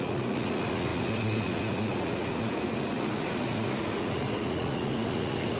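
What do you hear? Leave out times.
New York City Subway J train cars running along the platform.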